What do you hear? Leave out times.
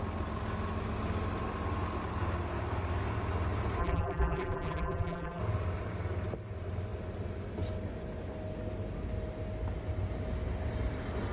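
Two coupled Siemens Desiro diesel railcars running past close by, their underfloor diesel engines giving a steady low drone over the rumble of wheels on the rails.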